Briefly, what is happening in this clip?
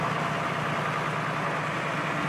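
1970 International Harvester 1456 tractor's turbocharged six-cylinder diesel engine idling steadily.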